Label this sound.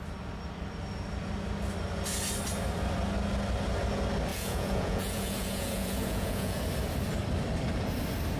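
freight train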